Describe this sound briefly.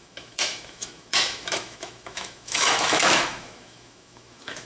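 Plastic clicks and handling as a game disc is loaded into the open tray of an optical drive: several sharp clicks.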